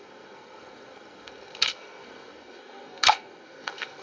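A car tyre crushing liquid-filled balloons: two sharp cracks, one near the middle and a louder one near the end, as a balloon bursts under the tyre.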